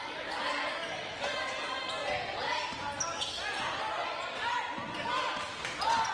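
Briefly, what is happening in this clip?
Basketball game in a school gym: many players', coaches' and spectators' voices calling and talking over one another, with a basketball bouncing on the hardwood as it is dribbled, all echoing in the hall.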